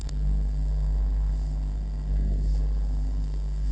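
Steady electrical mains hum with a ladder of overtones, and a mouse button clicked on the login OK button about a quarter second in: two sharp ticks in quick succession.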